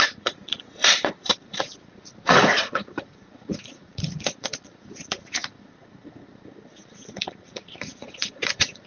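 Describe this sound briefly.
Trading-card packs and cards being handled: scattered soft crackles and clicks of wrappers and cards.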